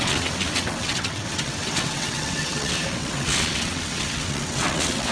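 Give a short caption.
Sawmill machinery running: lumber conveyor chains and rollers clattering steadily, with an occasional sharp knock.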